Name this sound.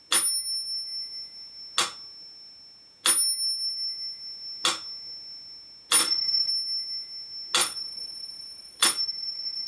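metronome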